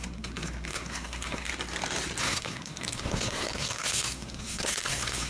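Clear plastic sticker packages crinkling as they are handled and shuffled. The loudest rustles come about four seconds in and again just before five seconds.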